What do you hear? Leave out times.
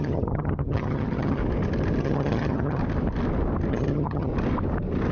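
Wind rushing over the microphone of a handlebar-mounted camera on a mountain bike riding fast downhill, with the steady rumble of tyres over dirt trail and gravel and many small knocks from the bike.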